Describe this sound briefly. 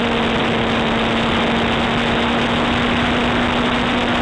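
Axi brushless electric motor spinning an APC 10x5 propeller on an RC aerobatic plane, heard from an onboard camera: a loud, steady propeller drone under heavy wind rush on the microphone.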